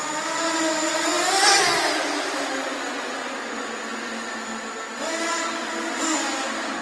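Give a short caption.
Small nitro glow engine of a Kyosho Fazer RC car revving as it runs past.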